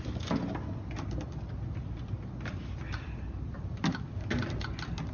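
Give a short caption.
Scattered clicks and knocks of plastic LEGO robot parts and attachments being handled and set down on the game table, over a steady low hum.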